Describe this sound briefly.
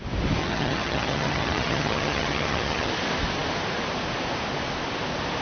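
Steady rushing noise on an outdoor camcorder soundtrack, with an uneven low rumble like wind on the microphone.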